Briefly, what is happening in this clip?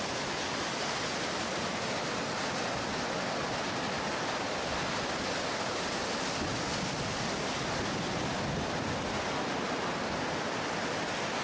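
Baltic Sea surf breaking and washing up a sandy beach: a steady rush of water that swells and eases as each wave comes in. Wind buffets the microphone underneath it.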